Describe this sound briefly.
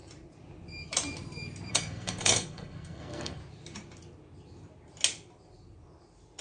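Small metal clicks and taps as a foot pump's bolt and return spring are handled and fitted at its hinge.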